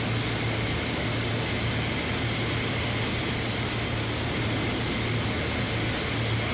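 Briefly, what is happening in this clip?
Loud, steady industrial machinery drone of a steel fabrication shop: a constant low hum under a broad hiss.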